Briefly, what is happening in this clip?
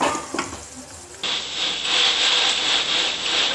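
Scraping and rubbing from a crisp, egg-coated chapati in a nonstick frying pan on a gas stove.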